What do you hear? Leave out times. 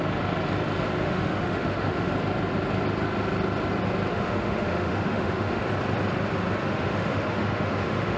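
Caterpillar 329E hydraulic excavator's diesel engine running steadily under working load as it digs and swings sand, with a steady high hydraulic whine over the engine.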